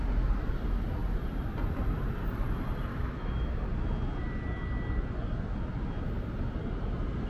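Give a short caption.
City street traffic.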